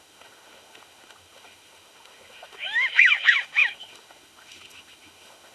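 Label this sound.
duck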